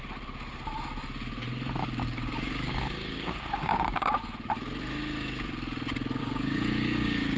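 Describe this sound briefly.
KTM enduro dirt bike engine running on a rough trail, its note rising and falling with the throttle. Many short knocks and rattles of the bike over rocks and roots.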